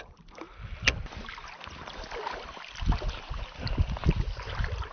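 River ambience: a faint hiss of moving water with irregular low rumbles of wind on the microphone, mostly in the second half, and a single sharp click about half a second in.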